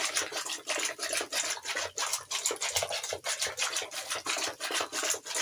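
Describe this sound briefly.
Coiled-wire hand whisk beating yogurt and sugar in a stainless steel bowl, with rapid, even scraping and clicking strokes of wire against the steel.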